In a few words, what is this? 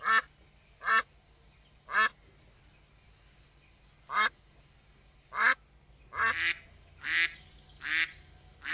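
duck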